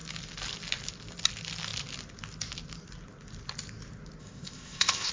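Damp sprouted oat seeds shaken out of a plastic container onto potting mix in a seed tray: light rustling with scattered small clicks, and a louder rattle about four and a half seconds in.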